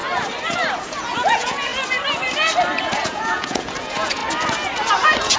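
Several voices calling out and chattering across an outdoor netball court, none of it clear words, with short sharp footfalls and scuffs of players running on the hard court surface.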